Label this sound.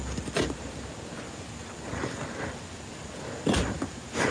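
seam ripper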